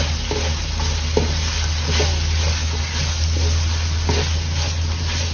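Shredded cabbage and bell pepper sizzling in oil in a nonstick wok while a wooden spatula stirs and turns them, with scattered light scrapes of the spatula against the pan. A steady low hum runs underneath.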